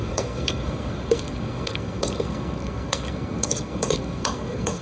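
A metal spoon clinking and tapping against the bowl and the stainless steel pot as dressed salad is scraped across: about a dozen sharp, irregular clicks.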